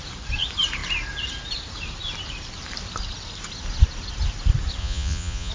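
Near-quiet outdoor ambience with faint birds chirping now and then, and a few soft low thumps in the second half.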